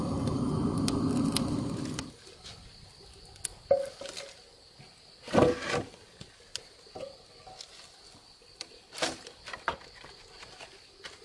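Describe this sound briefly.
A steady high insect chirr runs throughout.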